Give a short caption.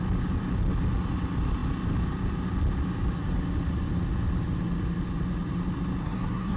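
Motorcycle riding at road speed, heard from a camera mounted on the bike: steady wind rush on the microphone, with the engine running underneath, its pitch rising and falling gently with the throttle.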